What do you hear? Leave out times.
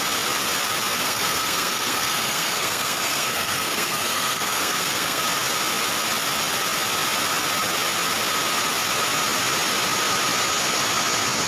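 FM-200 clean-agent fire suppression system discharging through its nozzle.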